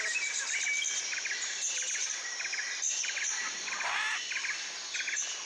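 Tropical rainforest chorus of birds and insects: short groups of rapid pulses repeating about twice a second, with high chirps above them and a brief sweeping call about three and a half seconds in.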